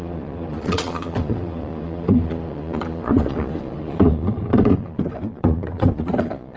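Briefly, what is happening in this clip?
Cast exhaust manifold and turbocharger being worked into place against the engine's cylinder head.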